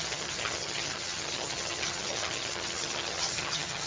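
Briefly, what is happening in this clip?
Steady rain falling on a rooftop: an even hiss of rain with many sharp individual drop hits through it.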